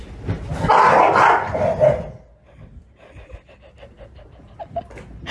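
Bulldog barking: a quick run of three or four loud barks starting about half a second in, then only faint, quick rhythmic sounds.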